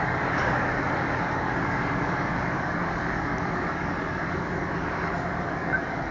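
1994 Ford F-150 pickup's engine idling steadily.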